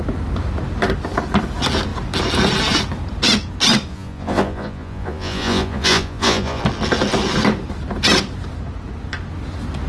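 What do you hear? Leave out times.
Hand-tool work on a Honda SCR100 scooter.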